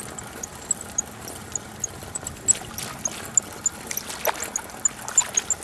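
A small crucian carp splashing and thrashing at the surface of the pond as it is reeled in on a float rod. There are several short splashes, the strongest a little under four and a half seconds in.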